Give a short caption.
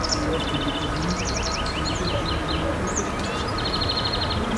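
Songbirds singing, a quick succession of short rapid trills and chirps repeating throughout, over a steady low rumble.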